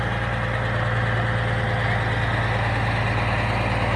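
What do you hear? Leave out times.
A semi truck's diesel engine running at a crawl as the rig passes close by, a steady low hum. Voices call out over it.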